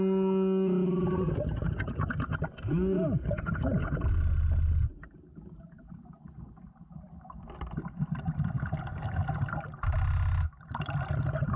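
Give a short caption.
Underwater metal detector sounding its target signal over lead fishing weights.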